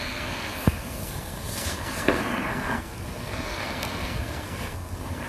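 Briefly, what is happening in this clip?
A woman breathing deeply and audibly, mostly through the nose, in a slow series of soft breaths in and out.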